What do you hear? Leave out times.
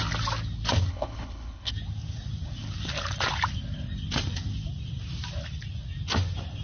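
A metal pipe jabbed and levered into a wet mud bank to dig out a crab burrow.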